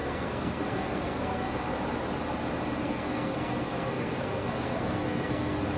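Heavy lifting or transport machinery running steadily: a constant engine drone with a steady hum that holds one pitch throughout.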